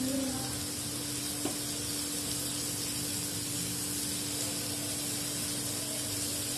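Prawns sizzling in hot oil in a flat pan, a steady frying hiss, as they are stirred and turned with a spatula, with one light tap about one and a half seconds in. A steady low hum runs underneath.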